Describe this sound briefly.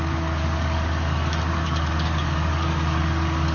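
Massey Ferguson 6480 tractor's six-cylinder diesel engine running steadily as it pulls a laser-guided land leveller.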